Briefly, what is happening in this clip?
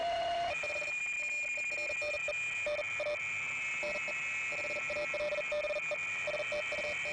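Shortwave receiver audio of several BPSK31 digital-mode signals on the 40-metre amateur band: a cluster of steady, rapidly fluttering tones over band hiss.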